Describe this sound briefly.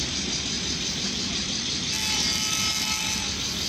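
N scale model train running past on its track: a steady whir of the locomotive's motor and rolling wheels, with a faint high whine.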